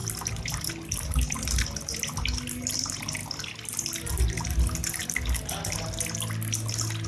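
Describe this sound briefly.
Bamboo cascade fountain running: water pours from bamboo spouts into a chain of bamboo cups and splashes into a bamboo trough. The trickle is steady, with many small drips and splashes throughout.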